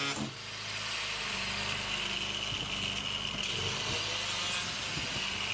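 Handheld angle grinder running and grinding, a steady abrasive rasp over a constant whine. About half a second in the sound changes abruptly and drops in level, then carries on steadily.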